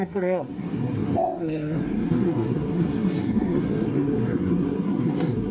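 A motor running steadily with a constant low hum, under brief speech at the start.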